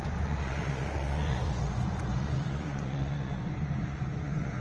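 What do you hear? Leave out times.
Road traffic: cars passing one after another, their tyre and engine noise swelling and fading several times over a low rumble.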